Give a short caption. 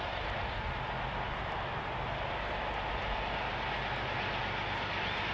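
Two DXC-class diesel-electric locomotives heading a train as it approaches, their engine drone growing steadily louder, over the steady ringing of the level crossing alarm.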